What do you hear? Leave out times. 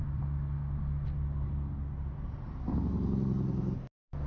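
Semi-truck diesel engines running through loud pipes, in cut-together clips.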